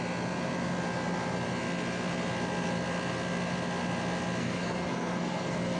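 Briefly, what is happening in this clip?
2006 Guardian 4-ton central air conditioner condensing unit (Bristol compressor, A.O. Smith fan motor) running steadily: an even rush of air with a steady hum underneath.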